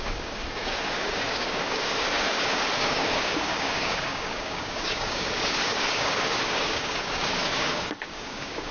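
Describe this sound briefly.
Rough sea rushing and splashing past a sailboat's hull in strong wind.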